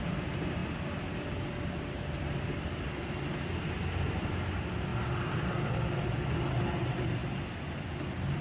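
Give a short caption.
Heavy rain falling steadily on pavement.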